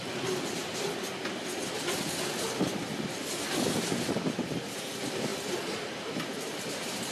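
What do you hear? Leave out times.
Loaded container flat wagons of a freight train rolling past close by, the wheels clattering steadily over the rails, with a wavering squeal from the wheels coming and going.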